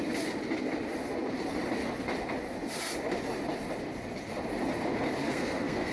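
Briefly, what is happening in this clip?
Train running along the track, heard at the gap between two carriages: a loud, steady rumble of wheels on rail with many short, sharp clicks.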